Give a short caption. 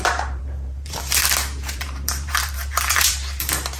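Small plastic bags of diamond-painting drills crinkling and rustling as they are handled, with light clicks of small plastic storage containers.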